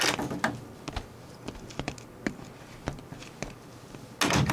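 Footsteps of hard shoes on a wooden parquet floor, a string of light irregular clicks about two a second, then a brief louder rustling thump near the end.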